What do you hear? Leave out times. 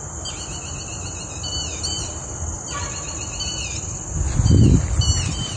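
Night insects, crickets among them.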